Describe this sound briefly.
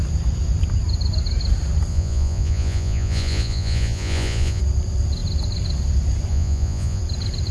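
Outdoor ambience.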